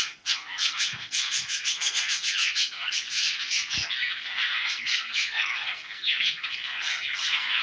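A roomful of caged small birds, budgerigars and finches among them, chirping and chattering at once in a dense, unbroken high-pitched din, with a soft knock about four seconds in.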